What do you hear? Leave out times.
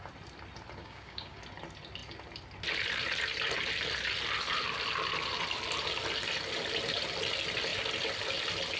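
Whole mujair (Mozambique tilapia) fish deep-frying in oil in a steel wok.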